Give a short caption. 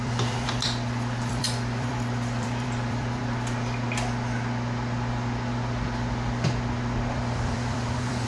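Steady low electric hum, as of a fan or motor-driven appliance running in a small room, with a few faint light clicks and taps from handling small tools at the rod handle.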